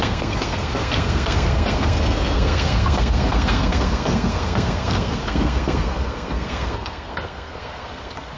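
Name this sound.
train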